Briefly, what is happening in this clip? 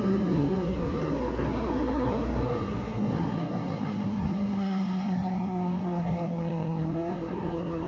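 Yamaha MT25's 250 cc parallel-twin engine under acceleration.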